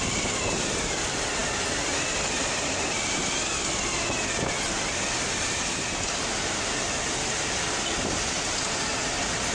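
Motorcycles riding in traffic: steady engine and road noise.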